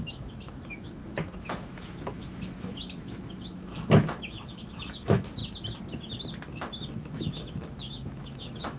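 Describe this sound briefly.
Baby chicks peeping without a break, many short, high peeps overlapping one another. A few sharp taps sound among them.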